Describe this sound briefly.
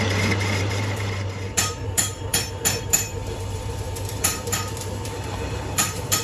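Metal lathe turning a cast disc-harrow hub: a steady motor hum with the tool cutting the metal.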